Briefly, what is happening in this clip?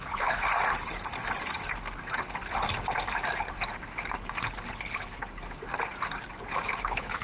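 Water splashing and lapping around a sea kayak as it is paddled through choppy water.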